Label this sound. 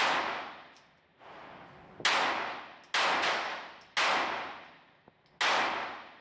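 pistol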